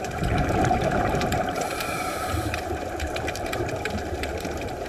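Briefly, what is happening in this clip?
Scuba breathing heard underwater through the camera housing.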